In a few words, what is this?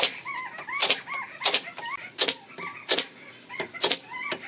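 staple gun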